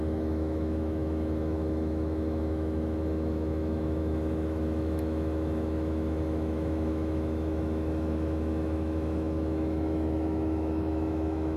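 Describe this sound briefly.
Airliner jet engines heard inside the passenger cabin during the climb after takeoff: a loud, steady rumble with a constant droning hum and no change in pitch.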